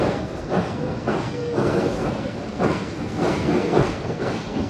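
Steam train running, heard on board: steady noise of the moving train with a regular beat about twice a second.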